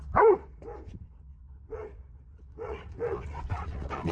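A dog barking in play: one loud bark about half a second in, then several shorter, quieter barks, with a quick run of them near the end.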